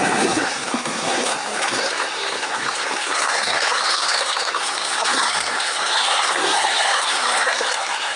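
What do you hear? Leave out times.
Feet wading through a shallow, rocky stream, splashing with each step over the rush of water running over stones.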